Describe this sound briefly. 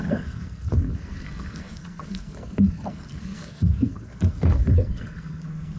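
Scattered small knocks and clicks against a bass boat's deck and fittings as a caught bass is handled.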